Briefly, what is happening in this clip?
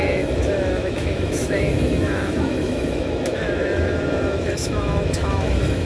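Steady low rumble of a passenger train running, heard from inside the carriage, with a person's voice talking over it.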